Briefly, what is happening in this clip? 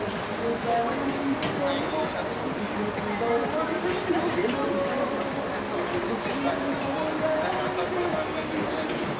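City street ambience at a busy intersection: passersby talking indistinctly, over a steady wash of traffic noise, with a few scattered clicks.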